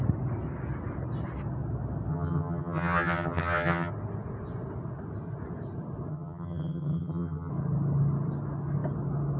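Two short bursts of a power tool spinning up and back down, about two and a half and three and a half seconds in, over a steady workshop rumble; a low steady hum joins near the end.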